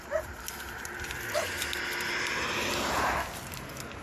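Stray dog whimpering in three short, high whines in the first couple of seconds as it eats wet food from a foil pouch held to its mouth. A hiss then swells and cuts off sharply about three and a half seconds in.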